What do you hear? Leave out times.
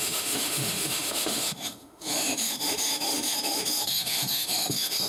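Sandpaper scrubbed quickly back and forth over the rusty steel blade of a Seki Magoroku deba knife to take the rust off, in several runs of fast strokes with short breaks.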